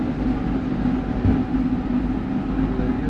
Roma, Stazione Metro B Piramide
Rome, subway, line B, station Piramide. Travel from Piramide to Circo Massimo